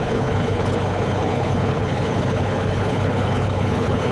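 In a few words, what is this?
train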